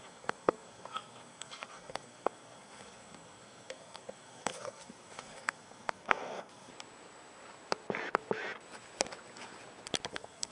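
Handling noise: scattered small clicks and taps with a few short rustles, over a faint steady high-pitched whine.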